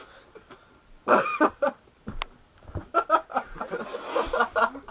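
Muffled vocal noises from a person with a mouth stuffed full of marshmallows: short bursts about a second in, then a longer run from about three to five seconds, with a sharp click in between.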